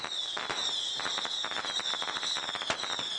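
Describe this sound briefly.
Loud strings of firecrackers crackling in dense, irregular rapid cracks, with a high falling whine repeating over and over above them.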